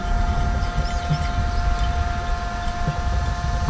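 Steady low background rumble with a faint, steady hum tone above it. No distinct strokes or clicks stand out.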